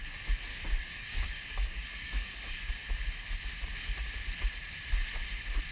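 Strong wind buffeting the microphone in a gusty rumble, over a steady rush of water and spray from a windsurf board planing across chop in a 20-knot wind, with irregular light knocks as the hull hits the waves.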